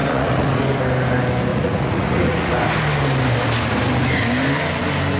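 Historic racing cars driving past one after another on a circuit, their engines running steadily with slight rises and falls in pitch.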